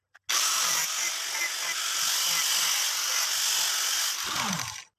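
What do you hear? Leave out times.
A handheld electric power tool running in three bursts.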